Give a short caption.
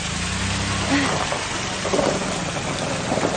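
Water gushing steadily out of a torn above-ground pool wall, with a minivan's engine running in a low hum underneath.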